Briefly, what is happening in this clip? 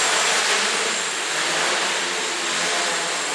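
Electric quadrotor's rotors buzzing steadily in flight, with a thin high whine above the hum.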